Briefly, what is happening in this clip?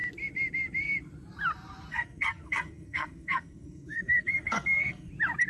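Young poultry calling in a pen of turkey poults, ducks and a goose.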